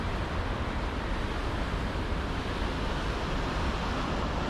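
Steady rush of turbulent river water pouring out below a dam, an even unbroken roar with a heavy low rumble.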